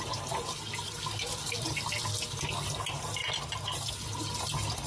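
Kitchen faucet running into a stainless steel sink, with small splashes as hands rinse a wet puppy in the water.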